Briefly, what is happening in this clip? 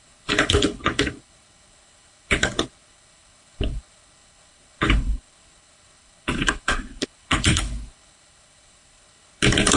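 Computer keyboard being typed on in short bursts of keystrokes and shortcuts, separated by pauses of silence.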